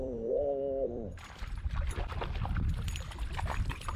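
A drawn-out excited cry in the first second, then splashing and thrashing water with many sharp clicks as a hooked bass fights at the surface beside the kayak.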